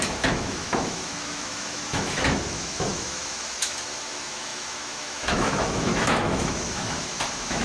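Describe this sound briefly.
Old iron blacksmith tongs clinking and clanking against a rebar wall rack and each other as they are hung on it one by one: several separate sharp metal knocks.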